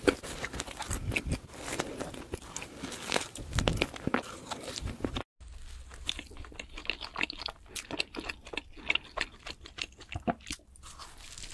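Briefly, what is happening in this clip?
Close-up eating sounds: biting into and chewing soft, sugar-dusted cream-filled doughnuts, with many small wet mouth clicks and smacks.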